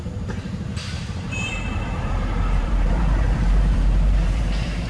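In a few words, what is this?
traffic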